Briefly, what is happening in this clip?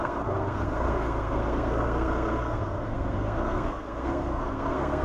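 Suzuki DRZ400S's single-cylinder four-stroke engine pulling the dual-sport bike along a dirt trail, its pitch rising and falling as the throttle opens and closes.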